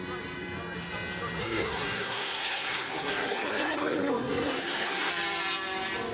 Castle Donington, UK - British Motorcycle Grand Prix 2002 ... 500cc ...
500 cc motorcycle race ... part one ... Starkeys ... Donington Park ... the race and all associated noise ... Sony ECM 959 one point stereo mic to Sony Minidick
Derby, UK, July 2002